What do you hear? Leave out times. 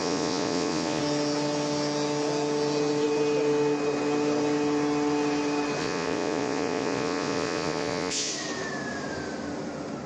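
CNC flatbed cutting machine running through a cut: a steady hum of several tones, with some motor tones switching on and off as the head moves.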